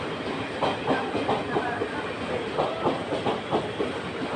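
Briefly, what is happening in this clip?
Passenger train hauled by an electric locomotive running through a station at speed.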